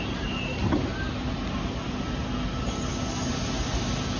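Sydney Trains electric suburban train standing at the platform with its doors shut, giving a steady rumble and hum. The pulsed door-closing warning beeps end just under a second in, followed by a single thump. A faint high whine comes in about three seconds in.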